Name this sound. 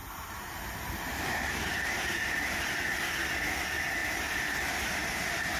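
train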